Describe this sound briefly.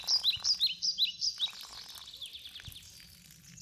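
A car driving off.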